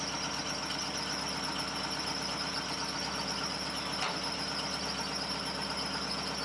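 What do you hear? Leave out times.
A 1976 Chevy Van 30's GM 350 V8 idling, heard at the exhaust, with a steady high-pitched whine over the engine sound throughout.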